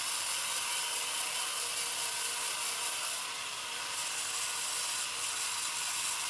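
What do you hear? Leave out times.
Band sawmill running steadily as its blade saws through a young pine log.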